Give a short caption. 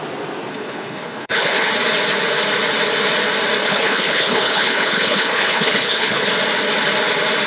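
Volcanic fumarole venting steam, a steady rushing hiss.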